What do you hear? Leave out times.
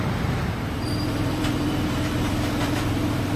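Steady city road traffic noise from cars and motorbikes.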